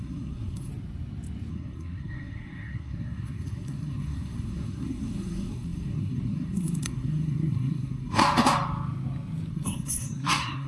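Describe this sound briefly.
Scattered sharp metallic clicks and knocks of nuts, washers and a bolt being handled and fitted to a satellite dish's metal feed arm.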